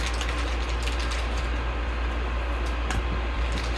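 Panini Prizm basketball cards being flipped and slid against each other by hand: a run of quick, light clicks and scrapes, over a steady low hum.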